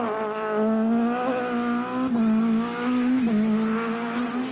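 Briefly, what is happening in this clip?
Rally car engine at full throttle.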